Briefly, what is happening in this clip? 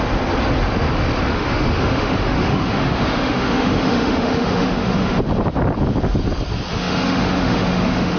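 BMW Z3 2.3's 2.5-litre straight-six engine idling steadily, freshly tuned up with new plugs, water pump, belts and motor mounts.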